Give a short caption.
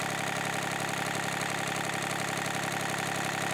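Yanmar 3TNV84 three-cylinder diesel engine running at a steady speed.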